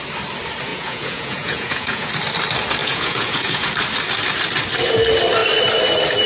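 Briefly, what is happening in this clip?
Plarail Advance battery-powered toy trains running on plastic track: small motors whirring and wheels clicking rapidly.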